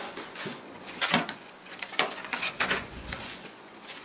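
Thin wood veneer offcuts being handled and flexed: an irregular series of short, crisp rustles and light taps as the sheets are shuffled and held against a wooden edge.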